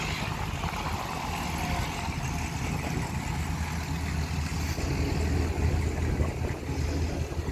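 A car engine idling with a steady low rumble that grows louder about five seconds in.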